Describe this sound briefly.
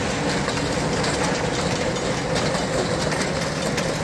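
Canadian National diesel locomotives, a four-axle road switcher and a GMD-1, approach and pass slowly with their engines running, getting louder as they near. Wheels click over the rail joints.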